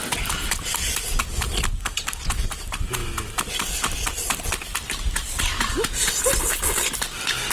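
Pestle pounding red chillies and garlic in a mortar: a quick, even run of knocks, about three or four a second.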